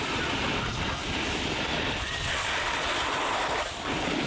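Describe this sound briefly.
Snowboard sliding and carving over packed snow, with wind rushing over the pole-mounted camera's microphone: a loud, steady roar and scrape.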